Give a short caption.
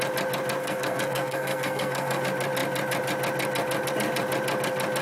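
Computerized embroidery machine stitching, its needle running at a fast, even rhythm over a steady motor hum.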